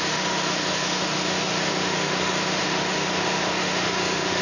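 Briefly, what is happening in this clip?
Small gas engine on a trailer-mounted metal roll-forming machine, running steadily with an even hum.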